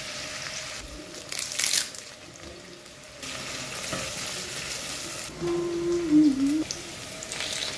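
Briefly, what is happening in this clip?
Short cut-together stretches of cooking: chopped aromatics sizzling and frying in hot oil in a steel pot, with stirring and a few sharp clinks of a utensil against the pot.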